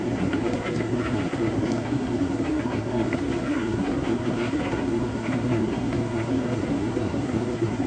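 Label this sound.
cockatiel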